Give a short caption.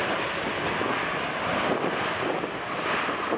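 Rolls-Royce Trent XWB turbofans of an Airbus A350 airliner coming in to land: a steady, even rush of jet noise.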